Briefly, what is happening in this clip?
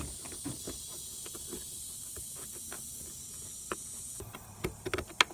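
Hand work on a scooter's plastic leg shield: irregular small clicks and scrapes as a blade shaves the edge of a drilled hole and a 12 V socket and its wires are handled.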